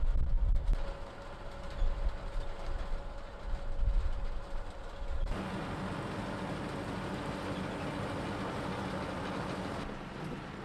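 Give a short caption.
John Deere 6130R tractor on rubber tracks pulling an AVR Spirit 5200 potato harvester: engine and harvester machinery running, with the rumble and clatter of the tracks.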